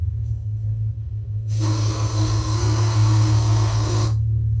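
A steady, even hiss lasting about two and a half seconds that starts and stops abruptly, over a constant low hum.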